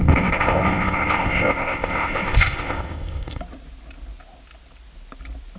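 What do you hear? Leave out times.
A motor's steady pitched hum heard underwater.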